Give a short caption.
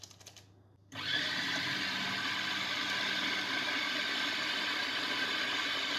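Electric food chopper's motor running, blending ricotta, cream cheese, sugar and eggs into a smooth cheesecake batter.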